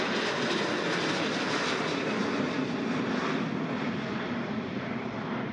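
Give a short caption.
Large jet airliner passing close.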